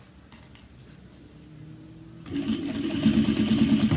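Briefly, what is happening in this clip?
Sewing machine top stitching a fabric strap in three short runs.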